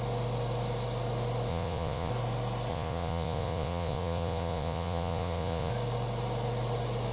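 Small electric motor running steadily, a low hum with a fainter constant whine and hiss over it, unchanging throughout.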